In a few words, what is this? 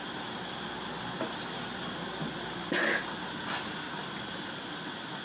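cough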